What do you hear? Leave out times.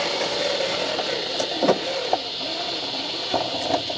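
Brushed electric motor and geared drivetrain of a 1:10-scale Axial SCX10 II RC crawler whining, its pitch rising and falling with the throttle.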